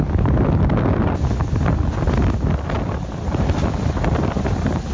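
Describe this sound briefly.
Heavy wind buffeting the microphone over a jet ski running fast across choppy water, with water rushing and spraying around the hull.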